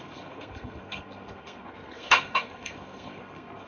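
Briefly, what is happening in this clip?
Chewing and eating sounds from people eating steamed momos, with scattered small clicks.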